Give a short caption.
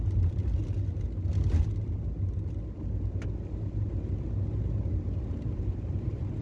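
A car driving on a wet road, heard from inside the cabin: a steady low rumble of engine and tyres.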